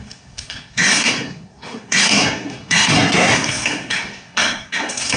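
A hand wrench working a tight nut and bolt on an old car's front end: a series of short bursts of metal clicking and scraping.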